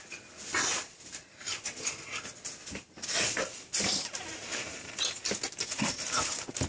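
Golden doodle puppy mouthing and chewing at a person's hair and hands, making irregular soft clicks and rustles.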